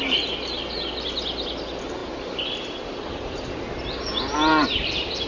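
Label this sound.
cattle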